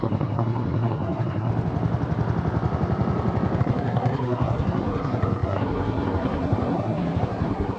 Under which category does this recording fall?
Sound effects > Vehicles